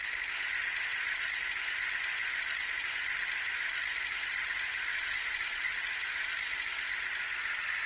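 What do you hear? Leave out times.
An OO gauge model Class 52 Western diesel locomotive's ESU sound decoder plays a steady diesel engine sound through its small onboard speaker as the locomotive runs slowly along the track.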